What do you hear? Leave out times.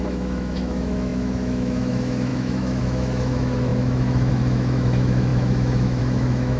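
Kubota U27-4 mini excavator's diesel engine running steadily under hydraulic load while it digs.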